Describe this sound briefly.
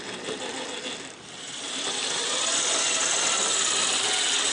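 Small HO-scale Bachmann model train running on the track, its little motor whirring and the wheels rolling on the rails.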